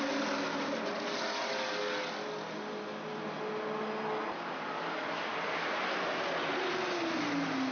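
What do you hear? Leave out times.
Race car engines running at speed as cars go past on the track.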